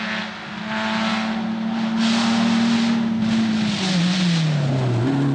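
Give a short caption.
Rally cars at full throttle on a gravel stage.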